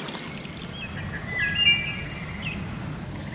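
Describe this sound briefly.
Pond water pouring and trickling steadily through a leak in a beaver dam.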